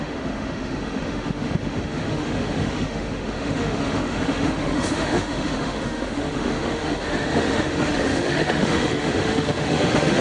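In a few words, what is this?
freight train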